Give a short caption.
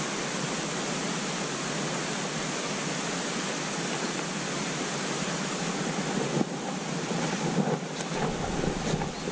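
A steady, even rushing noise that does not change.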